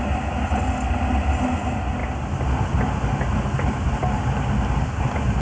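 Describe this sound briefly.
1874-patent Lidgerwood two-cylinder single-drum steam hoist running under steam, its engine and gearing turning over continuously while steam hisses from around the cylinders.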